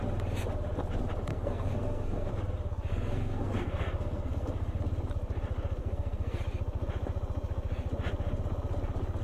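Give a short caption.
Bajaj Dominar 400's single-cylinder engine running steadily at low revs as the motorcycle picks its way down a rough, rocky track.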